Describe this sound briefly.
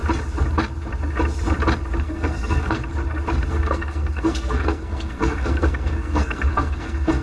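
Cab sound of a Peckett industrial steam locomotive working a train under power: a steady loud rumble and hum from the running engine.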